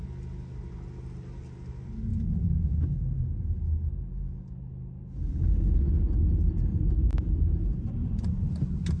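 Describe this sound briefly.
A car in motion.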